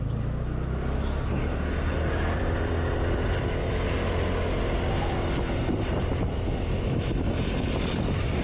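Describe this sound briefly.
Motorbike engine running with wind and road noise as it rides along.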